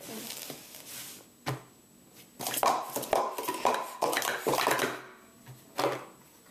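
Plastic sport-stacking cups (Speed Stacks Pro Series) rattle and clack as they are stacked up into pyramids and down again in a fast timed run, a dense clatter for about two and a half seconds. One more sharp slap comes near the end as the hands come down on the timer pads.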